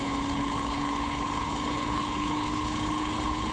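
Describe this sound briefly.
A vehicle engine running steadily under a constant high whine.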